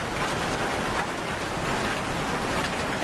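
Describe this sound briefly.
Heavy rain falling steadily on a wet paved road and the plants beside it: a dense, even hiss of drops with no change in strength.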